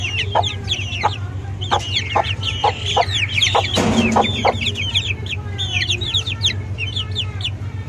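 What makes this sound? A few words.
chicken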